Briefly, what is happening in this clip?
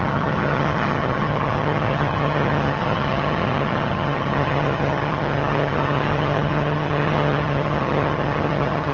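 Single-engine light propeller plane's engine and propeller droning steadily in flight.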